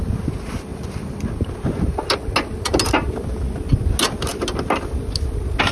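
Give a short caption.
Metal tool clicks and clinks as a socket wrench is worked on the compressor's mounting nuts.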